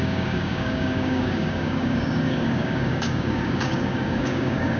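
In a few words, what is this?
rifle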